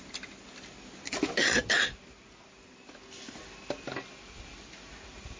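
A person coughs twice in quick succession about one and a half seconds in. A few faint clicks follow later.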